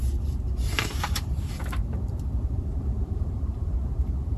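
A steady low rumble, with a few soft rustles of a paper instruction booklet being handled in the first couple of seconds.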